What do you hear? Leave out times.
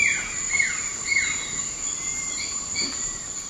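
Amazon rainforest chorus.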